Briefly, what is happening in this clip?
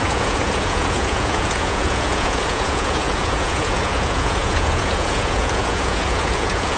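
Steady rain ambience, an even hiss of falling rain.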